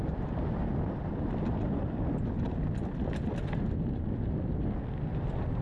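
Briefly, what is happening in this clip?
Wind buffeting a helmet-mounted camera's microphone during a fast mountain-bike descent on a dirt trail. Under it is a steady low rumble of tyres on the dirt.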